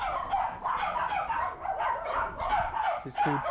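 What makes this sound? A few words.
animal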